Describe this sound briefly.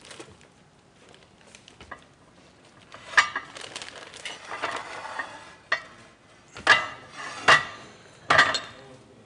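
Utensils and dishes clinking and knocking on a kitchen counter: scattered sharp knocks.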